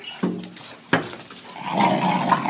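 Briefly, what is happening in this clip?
Dogs playing rough.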